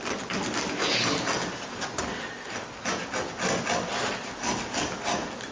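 A fixed-blade carpet knife (a Bloody Mary knife) cutting through carpet in a series of short scratchy strokes, which come more often in the second half.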